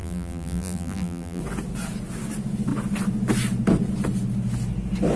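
Cotton fabric rustling and sliding on a tabletop as it is handled and smoothed flat by hand, over a steady low hum. One sharp knock a little under four seconds in.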